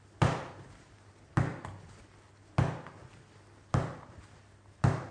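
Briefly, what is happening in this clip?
Wet bread dough being slapped onto a wooden worktop and folded over in the hand-mixing slap-and-fold technique.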